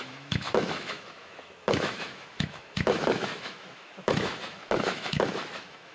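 1.3G display fireworks firing: an irregular series of about ten sharp bangs, each fading out in a short echo.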